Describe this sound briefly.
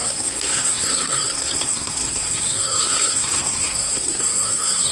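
Insects calling.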